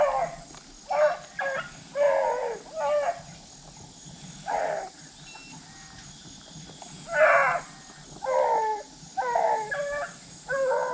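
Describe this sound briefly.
A pack of beagles baying on a rabbit's track.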